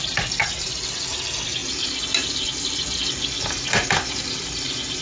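A metal spoon clinking against the glass bowl of a food chopper as chopped salad is scooped out: three quick taps in the first second, one more a little past two seconds, and two close together about four seconds in, over a faint steady hiss.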